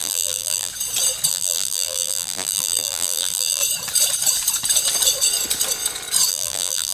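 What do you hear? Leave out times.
Nunchaku swung and caught over and over.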